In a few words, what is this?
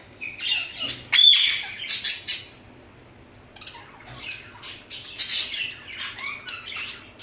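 parakeet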